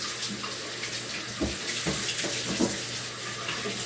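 Kitchen tap running steadily into a stainless steel sink during hand dish-washing, with a few light knocks as items are handled in the sink.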